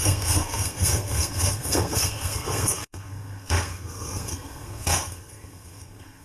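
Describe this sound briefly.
Bread dough being kneaded by hand on a stone countertop. A dense, rapid rubbing comes first.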